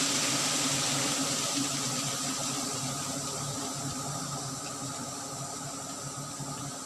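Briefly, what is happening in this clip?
A swarm of giant honey bees (Apis dorsata) buzzing in a steady, loud hum around their nest as smoke drives them off the comb.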